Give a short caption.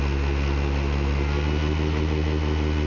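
Paramotor engine and propeller running steadily in flight.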